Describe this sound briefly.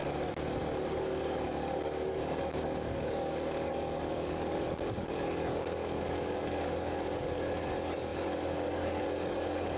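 Mini bike's small single-cylinder engine running at steady high revs under way, held near its top speed.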